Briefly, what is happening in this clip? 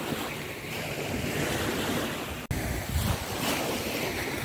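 Ocean surf rushing in and washing back in repeated swells.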